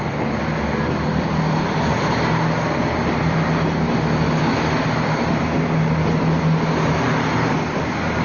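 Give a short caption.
JR KiHa 261 series 1000 diesel multiple unit pulling away on its own engines.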